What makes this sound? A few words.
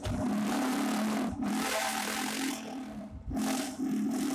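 steam whistle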